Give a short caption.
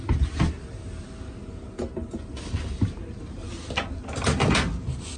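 Knocks and clatter of handling as a countertop microwave's door is opened and a cup of milk is moved about to be heated.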